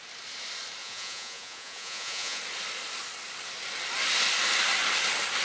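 Skis scraping and hissing over packed snow in a snowplough, getting louder about four seconds in as the skier nears.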